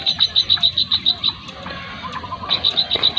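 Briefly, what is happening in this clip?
Frogs calling at the water's edge.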